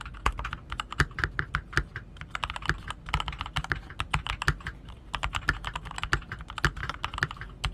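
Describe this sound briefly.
Typing on a shroud-modded CIY X77 mechanical keyboard with linear Gateron Milky Black switches and Idobao Black Sakura DSA keycaps: fast runs of keystroke clacks broken by short pauses.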